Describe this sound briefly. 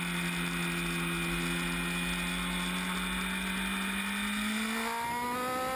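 Onboard sound of a Honda 1000 cc inline-four race bike engine with wind rushing past: it holds a low, steady note through a long corner.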